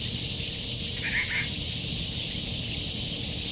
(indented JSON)
{
  "title": "545台灣南投縣埔里鎮暨南大學, NCNU library, Puli, Taiwan - Natural sounds around the NCNU library",
  "date": "2015-09-02 10:25:00",
  "description": "Cicadas sounds and bird calls at the campus of National Chi Nan University.\nDevice: Zoom H2n",
  "latitude": "23.95",
  "longitude": "120.93",
  "altitude": "585",
  "timezone": "Asia/Taipei"
}